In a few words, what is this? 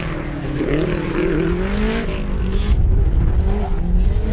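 race car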